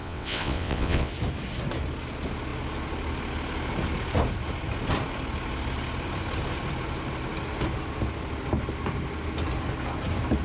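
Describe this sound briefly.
Autocar Xpeditor garbage truck's diesel engine running steadily at close range, with several short, sharp air-brake hisses as it creeps forward.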